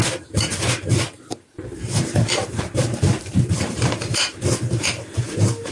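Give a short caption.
A hand squeezing and kneading damp chopped beetroot with gram flour in a stainless steel bowl.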